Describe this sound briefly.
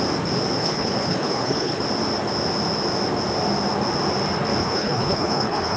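Crickets chirping.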